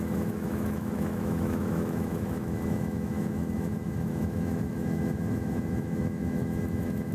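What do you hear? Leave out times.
Helicopter engine and rotor running steadily, heard from inside the cabin, with a low drone and a thin high whine, as the helicopter lifts off.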